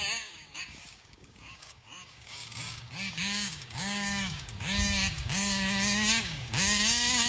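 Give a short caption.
Two-stroke engine of a gas-powered large-scale RC car running well, revving up and easing off again and again as the car is driven around, its pitch rising and falling. It comes through loudest in several close passes and fades between them when the car runs farther off.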